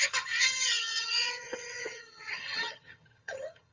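Infant bursts into crying: a short sob, then one long wailing cry of about two seconds that trails off into quieter whimpers, with a brief last cry near the end.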